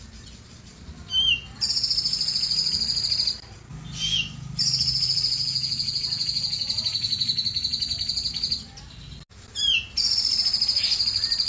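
Cucak jenggot (grey-cheeked bulbul) singing a cililin-style 'tembakan': three times, a short rising note runs into a very fast, high-pitched trill. The middle trill lasts about four seconds, and the last one is still going at the end.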